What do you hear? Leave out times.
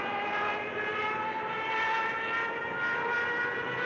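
Propeller aircraft engine droning. Its pitch rises slightly.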